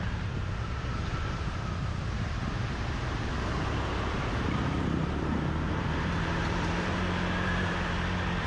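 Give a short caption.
Motorbike engine running as the bike rides through city traffic, under a constant rush of road noise. The engine note holds a steady pitch for long stretches.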